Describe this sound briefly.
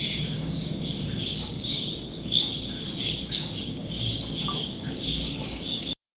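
Insects chirping in a garden.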